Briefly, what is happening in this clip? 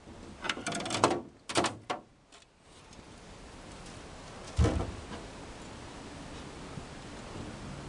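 Steady, even hiss of wind on the microphone.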